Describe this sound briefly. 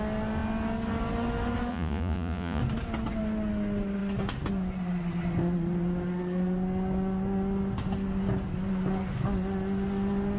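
Car engine accelerating hard through the gears, heard from inside the cabin.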